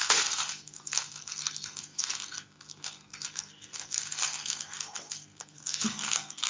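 Plastic wrapping on a rolled diamond-painting kit crinkling and rustling in irregular bursts as it is handled in the hands.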